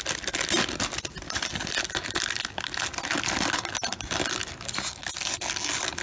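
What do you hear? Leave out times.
A 1989 NBA Hoops basketball card wax pack being torn open by hand.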